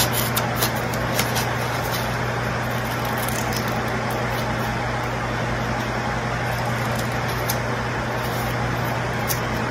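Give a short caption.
Scissors cutting construction paper.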